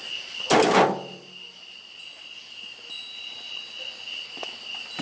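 Steady chorus of night insects, a constant high-pitched trill. About half a second in comes a single loud thunk, and there are a few faint knocks later on.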